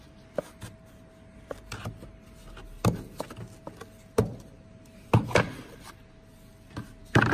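Thick cut plastic letter pieces being handled on a CNC router's slotted table: irregular knocks and clatters as they are picked up, turned and set down, the loudest in the second half, over a faint steady hum.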